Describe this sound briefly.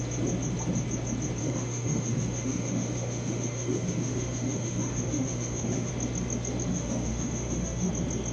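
A cricket chirping in a steady, high-pitched, finely pulsing trill, over a continuous low hum and bubbling noise from aquarium equipment.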